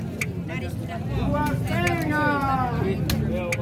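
People talking, with a few sharp knocks of a cleaver chopping a tuna head on a wooden chopping block, the last two close together near the end.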